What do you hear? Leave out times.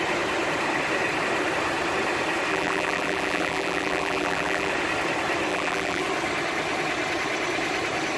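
Toyota Fortuner's V6 engine idling steadily, heard up close at the front drive belt and pulleys with a freshly fitted belt running and no squeal.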